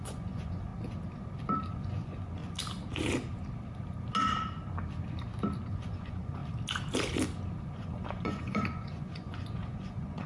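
Close-miked chewing of duck meat: scattered wet smacks and crunches, the loudest about four seconds in, over a faint steady high hum.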